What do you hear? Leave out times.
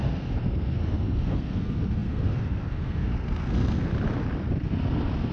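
Wind buffeting the microphone of a camera on a moving trail bike, over the bike's engine running as it rides.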